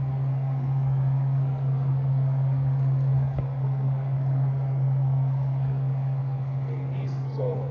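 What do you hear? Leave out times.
A steady low hum that swells and fades slowly.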